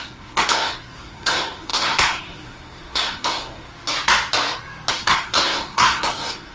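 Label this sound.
knocking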